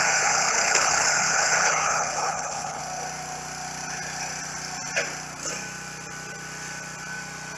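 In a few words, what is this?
log splitter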